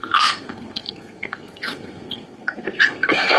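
Chewing McDonald's fries, heard as scattered short wet mouth clicks and crunches. About two and a half seconds in, a dense crackling rustle starts: fingers digging into the cardboard fry carton.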